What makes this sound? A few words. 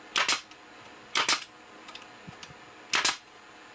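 brad nailer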